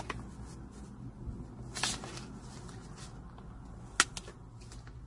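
Paper sandwich wrapper crinkling and rustling as it is handled, with a few scattered clicks, the sharpest about four seconds in, over a low steady hum.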